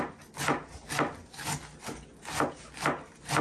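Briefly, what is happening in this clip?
Kitchen knife slicing cabbage thinly on a cutting board.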